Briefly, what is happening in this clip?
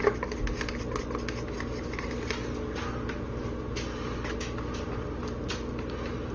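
Small spoon stirring blue colorant into a pocket of thick hot process soap in a crock pot: scattered light clicks and scrapes of the spoon against the soap and pot, over a steady low hum.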